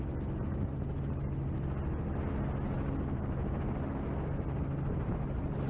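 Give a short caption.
Helicopter rotor noise running steadily in the open cabin doorway.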